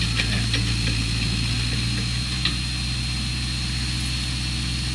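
Small tracked excavator's diesel engine running steadily with a low hum, a thin steady high whine above it, and a few faint clicks.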